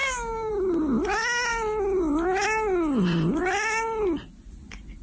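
Cat yowling in one long, wavering angry complaint that rises and falls in pitch several times and stops about four seconds in: a cat's protest at having its head petted.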